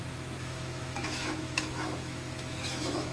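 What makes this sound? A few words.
spatula stirring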